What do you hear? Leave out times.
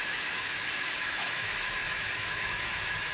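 Hexagonal wire netting machine running: a steady loud mechanical noise with a constant high whine and no clear beat.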